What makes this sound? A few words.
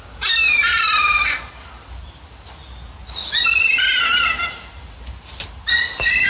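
bird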